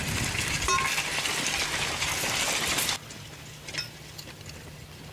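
Horse-drawn plough working through stubble and soil close by: a crackling rustle with a single metallic chink of harness about half a second in. A little past halfway it drops suddenly to a faint background.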